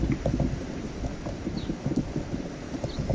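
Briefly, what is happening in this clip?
Silvereyes pecking at a seed cake on a wooden feeder ledge: a rapid, irregular patter of small taps and crunches. A few brief high chirps come through.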